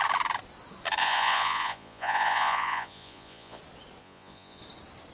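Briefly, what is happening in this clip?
Bird calls.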